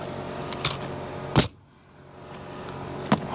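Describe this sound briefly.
Pneumatic coil roofing nailer firing nails through asphalt shingles.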